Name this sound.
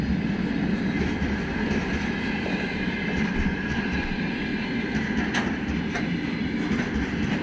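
freight train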